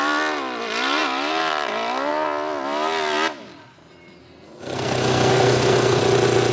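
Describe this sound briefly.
Open-class hill climb motorcycle engine revving hard, its pitch rising and falling again and again.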